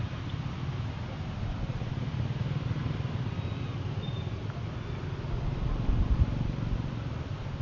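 A steady low mechanical hum, with a brief louder thump about six seconds in.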